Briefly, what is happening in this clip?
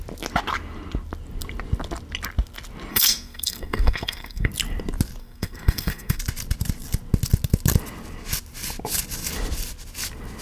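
Close-miked crunching and chewing of a hard candy lollipop: scattered crackles and clicks from the mouth.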